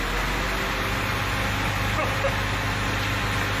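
Diesel engine of a truck-mounted crane running steadily under load as it holds a machine cabinet on its chain, a low hum that grows stronger about a second in.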